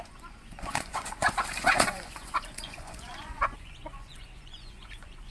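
Native chickens clucking and squawking as they are caught by hand, with a loud flurry of scuffling and wing-flapping about a half to one and a half seconds in and a squawk a little later.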